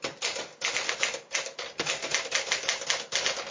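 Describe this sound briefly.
1958 Smith-Corona Sterling manual portable typewriter being typed on at a brisk pace, its keys and typebars clacking rapidly.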